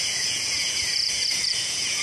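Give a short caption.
Night insects calling steadily in a rapid, pulsing high trill, faint throughout.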